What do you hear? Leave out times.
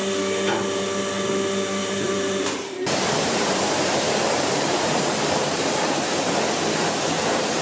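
Pressure washer in use on a silkscreen in a washout booth.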